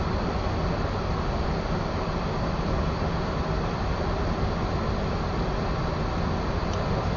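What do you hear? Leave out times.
Steady, even flight-deck noise of a Boeing 737-800 in flight: air rushing past the cockpit and the hiss of the air conditioning, with the jet engines underneath.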